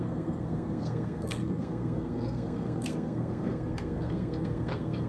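A person chewing a mouthful of spaghetti in a creamy sauce with the mouth closed: faint, with a few soft mouth clicks spread through it, over a steady low hum.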